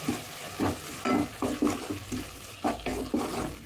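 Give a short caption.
Onions, tomatoes and cashews sizzling in a non-stick pan as spoonfuls of curd go in and a wooden spatula stirs and scrapes the mix, with repeated knocks of utensils against the pan.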